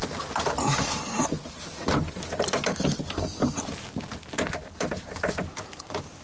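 Irregular clicks, knocks and rattles as hands work the rear windshield wiper blade and back window fittings of a Kubota BX2380 tractor cab.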